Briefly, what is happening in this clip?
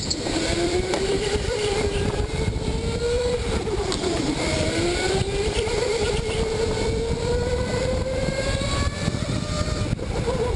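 Electric go-kart motor whining, its pitch climbing steadily as the kart speeds up and dropping sharply several times as it slows for corners, over a heavy low rumble of vibration on the onboard camera.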